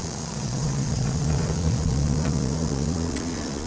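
A steady low mechanical hum, like an engine running, that grows louder through the middle and eases off near the end.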